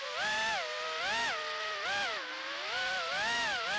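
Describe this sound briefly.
Brushless motors and propellers of a RedPawz RP200 FPV racing quadcopter whining, the pitch rising and falling over and over as the throttle is worked.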